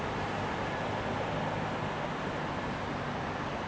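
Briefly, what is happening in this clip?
IAE V2500 turbofan engines of an Airbus A320 running at takeoff power, heard from afar as a steady rushing rumble.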